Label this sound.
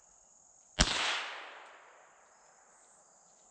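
rifle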